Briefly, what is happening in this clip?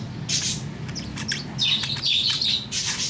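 Budgerigar warbling: a fast, continuous run of chirps, clicks and squeaky chattering notes.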